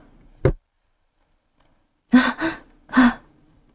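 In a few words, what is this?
woman's voice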